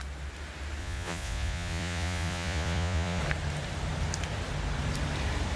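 Steady rain falling, with a few sharp single drop ticks, over a constant low rumble.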